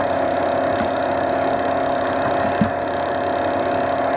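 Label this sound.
room tone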